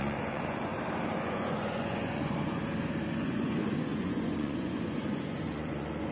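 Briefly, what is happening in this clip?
Heavy diesel machinery working to free a tractor bogged in paddy-field mud: an engine ticks over unevenly with a few knocks.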